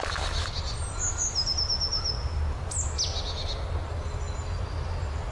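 Small birds calling in woodland: a short high trill of quick repeated notes, then a single high falling call about three seconds in and another near the end, over a steady low rumble. One knock sounds just after the start.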